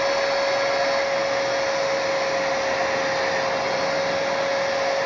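Electric drill running steadily with a constant whine while boring a hole into a motorcycle's stock exhaust, to enlarge it for freer flow.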